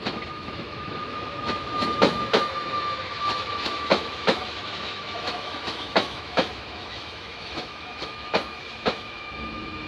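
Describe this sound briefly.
Pesa Elf 22WEd electric multiple unit passing at speed.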